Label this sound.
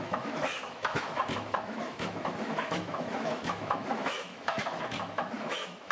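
stationary engine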